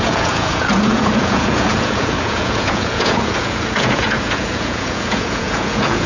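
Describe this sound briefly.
Diesel engines of a Cat 312F excavator and an Arjes Impaktor 250 mobile impact crusher running steadily, with repeated sharp knocks and clatter of broken concrete slabs as the excavator's grapple works the pile.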